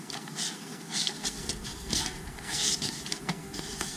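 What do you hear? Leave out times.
Camera packaging being handled.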